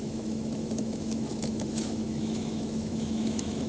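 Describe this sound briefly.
Background of the lecture room: a steady low hum under a faint hiss, with scattered small clicks and crackles.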